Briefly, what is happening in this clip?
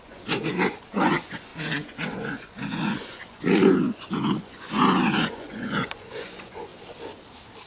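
Dogs growling in short, repeated bursts during a playful tug-of-war over a rope toy.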